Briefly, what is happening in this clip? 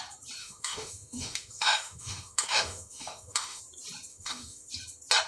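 Metal spoon stirring and scraping sesame seeds dry-roasting in a metal kadai.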